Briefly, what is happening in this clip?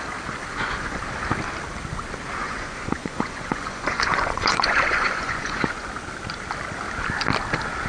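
Lake water sloshing and lapping softly right at the microphone as a swimmer moves slowly at the surface. A few sharp clicks cut through it.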